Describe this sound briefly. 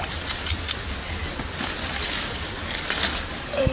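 Water spinach being picked by hand.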